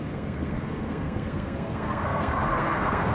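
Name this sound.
explosion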